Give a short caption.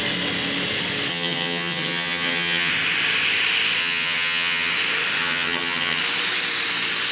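Super Stock pulling tractor at full throttle dragging the weight transfer sled.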